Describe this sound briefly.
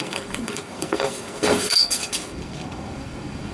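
Irregular clicks and light metallic clinks of small steel jig parts being handled and fitted together by hand, wing bolts being threaded into the square-tube frame.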